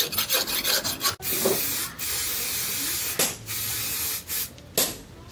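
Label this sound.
file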